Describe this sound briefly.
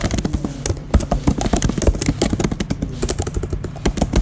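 Computer keyboard being typed on: a run of quick, irregular key clicks, fairly faint.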